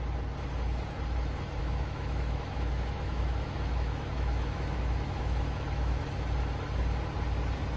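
Semi-truck's diesel engine idling, heard from inside the cab: a steady low hum with an even, rhythmic throb.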